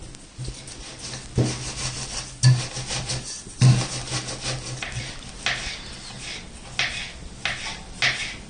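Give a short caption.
Hands and a wooden rolling pin rubbing and knocking on a floured counter as noodle dough is rolled out, with a few heavier thumps.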